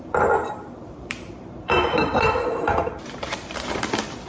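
Ceramic pour-over coffee dripper and glass mason jar clinking together as the dripper is set on the jar: one clink, then a louder cluster of ringing knocks about two seconds in. After that, a paper coffee filter rustles softly as it is fitted into the dripper.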